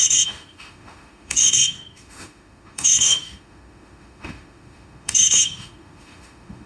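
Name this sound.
buzzer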